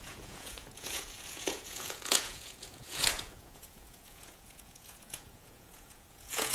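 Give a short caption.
Plastic-bag and packing-tape wrapping of a parcel being pulled open by hand: crinkling in irregular bursts, with a few sharp louder cracks.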